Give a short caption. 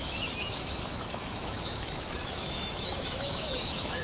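Nature ambience: several birds chirping and warbling in short repeated phrases over a steady hiss.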